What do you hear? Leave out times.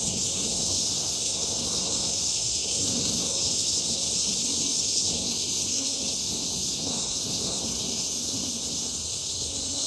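Steady, high-pitched drone of a summer insect chorus, continuous and unchanging.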